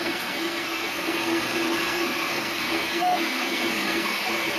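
MakerBot 3D printer printing: a steady whir of its cooling fan, with a low motor hum that starts and stops in short runs as the print head shuttles back and forth.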